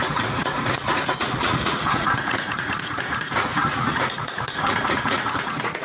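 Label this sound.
power hammer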